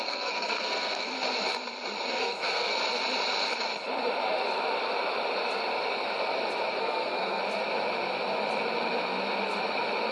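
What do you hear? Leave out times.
Shortwave AM broadcast on 6160 kHz played through a Sony ICF-2001D receiver's speaker: a voice buried in steady static and noise.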